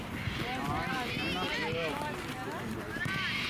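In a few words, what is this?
voices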